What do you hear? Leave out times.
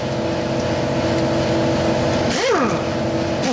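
Pneumatic air ratchet spinning 13 mm nuts off a VW engine case in bursts, its pitch sliding up and down with each trigger pull.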